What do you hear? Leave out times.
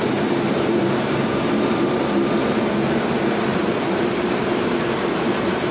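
Single-engine propeller aircraft's engine and propeller running steadily, heard from inside the cockpit with rushing air noise, on the landing approach.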